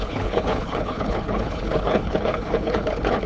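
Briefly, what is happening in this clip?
Cast-iron meat grinder with a large flywheel running steadily with a fast mechanical clatter as it grinds ice cream cones fed into its hopper.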